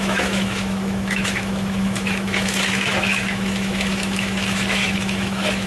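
A clear zip-lock plastic bag and the paper cards inside it rustling and crinkling as they are handled, in soft, scattered crackles. A steady low hum runs underneath.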